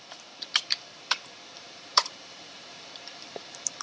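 Computer keyboard keystrokes: a handful of separate key presses, spaced out and unhurried, with a few fainter taps near the end, over a faint steady high whine.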